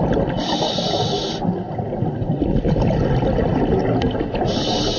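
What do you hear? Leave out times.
A scuba diver's regulator breathing, heard underwater through the camera housing.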